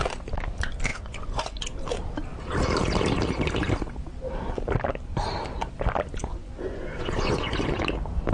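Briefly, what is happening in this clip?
Close-miked chewing of passion fruit pulp, the seeds crunching between the teeth in a dense run of small crunches and wet mouth clicks.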